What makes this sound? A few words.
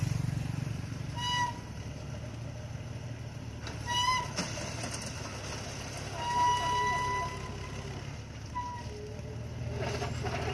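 crane engine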